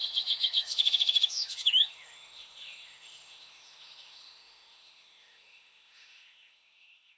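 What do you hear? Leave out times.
Songbirds singing and chirping, many short whistled notes overlapping.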